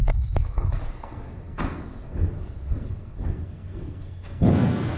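Running footsteps with gear rattling, then hollow thuds of boots and gear on a steel shipping container as it is entered. The loudest, echoing thud comes about four and a half seconds in.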